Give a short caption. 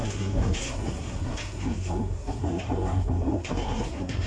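Tram in motion heard from inside the passenger car: a steady low rumble with continual rattling and clattering from the car and its wheels on the rails.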